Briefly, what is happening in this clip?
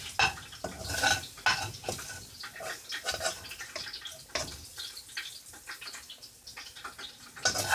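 A cooking utensil scraping and clinking against a frying pan in bursts of rapid knocks.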